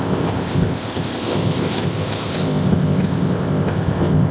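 Inside a McLaren sports car at highway speed in heavy rain: a steady rush of rain and wet-road tyre noise over the engine's low hum.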